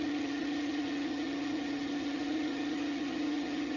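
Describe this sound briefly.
A circular sawmill's large inserted-tooth head saw and its belt drive running at speed with a steady hum.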